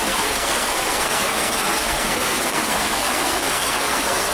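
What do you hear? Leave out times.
Steady rushing of a mountain creek: an even, unbroken water noise.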